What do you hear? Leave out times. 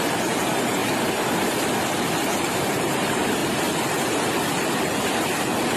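Steady loud rush of river rapids: muddy water running high and breaking over boulders, the river swollen by the rainy season.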